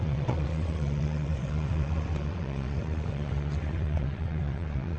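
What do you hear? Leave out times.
Steady low rumble of a vehicle engine idling, over outdoor background noise.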